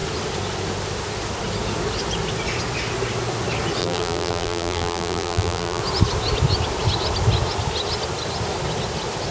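Insects buzzing over a soft steady outdoor hiss, with scattered faint high chirps; a few low thumps come about halfway through.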